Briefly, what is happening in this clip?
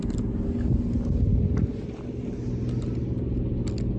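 Steady low drone of an engine under a low rumble.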